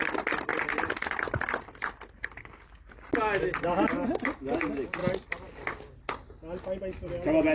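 Men talking in a small gathering, with a quick run of hand claps in the first two seconds.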